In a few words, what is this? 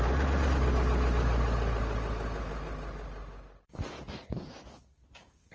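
car engine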